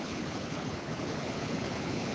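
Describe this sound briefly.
Ocean surf breaking on a sandy beach.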